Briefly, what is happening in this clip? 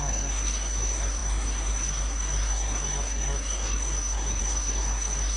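Steady recording background: a constant high-pitched whine and a low electrical hum under faint hiss.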